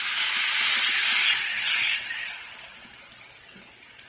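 Thin rava dosa batter sizzling loudly as it hits a hot, oiled pan. About two seconds in the sizzle dies down to a much softer hiss with small crackling pops.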